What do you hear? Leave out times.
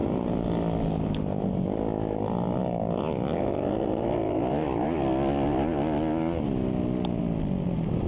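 YCF SP3 pit bike's single-cylinder four-stroke engine revving hard at close range, its pitch rising and falling over and over as the rider accelerates, shifts and backs off through the turns.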